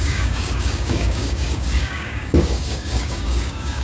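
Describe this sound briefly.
A disinfecting wipe rubbing across a bathroom sink counter in steady strokes.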